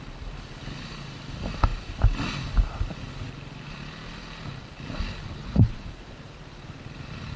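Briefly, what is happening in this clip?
Distant off-road motorcycle engine revving up and down while the bike barely moves on a steep muddy climb.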